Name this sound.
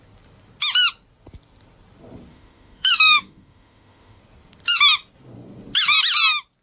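squeak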